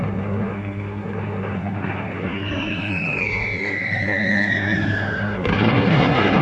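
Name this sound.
aerial bomb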